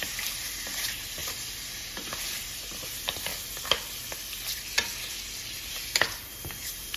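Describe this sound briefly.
Lamb pieces sizzling in melted butter in a stainless steel pan, with many sharp clicks as the pieces are stirred with a spatula.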